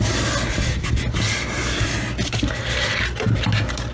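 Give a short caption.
Soft rustling and rubbing of paper and card stock as it is pressed down and handled by hand, with a few light ticks.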